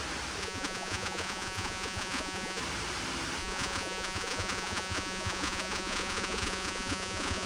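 Steady rushing of water from a four-storey indoor waterfall, an even wash of noise with no break.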